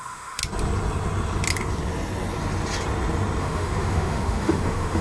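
Gas stove burner lit with a sharp click, the flame catching and then burning with a steady rumbling rush of gas. A couple more clicks follow.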